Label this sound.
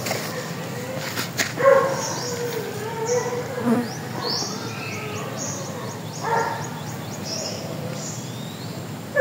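cat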